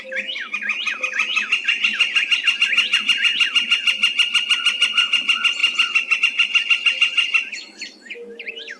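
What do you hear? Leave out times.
Northern flicker's long call.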